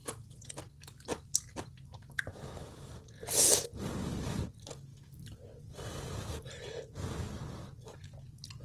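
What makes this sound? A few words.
chewing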